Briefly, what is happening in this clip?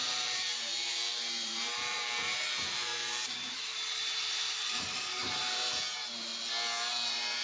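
Power tool cutting through a car's rear bumper: a continuous rasping cut over a steady high motor whine, its pitch shifting as the blade takes load.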